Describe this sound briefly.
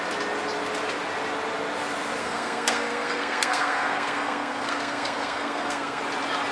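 Scania N230UD double-decker bus on the move, heard from inside on the upper deck: its engine and driveline running with a steady low whine, and interior panels and fittings rattling with small clicks.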